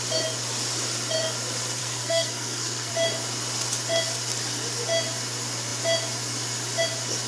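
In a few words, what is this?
patient monitor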